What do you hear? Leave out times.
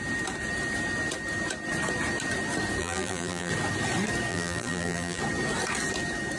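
Metal spoon stirring thick lentil curry in a steel pot, with irregular clinks and scrapes of the spoon against the pot.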